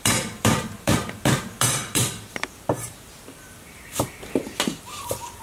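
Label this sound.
knocks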